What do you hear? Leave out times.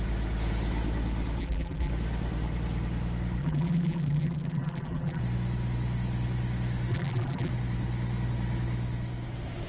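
Semi truck's diesel engine pulling through town at low speed.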